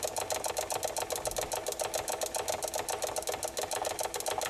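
A small machine running with rapid, even clicking, about eight clicks a second, over a steady hum.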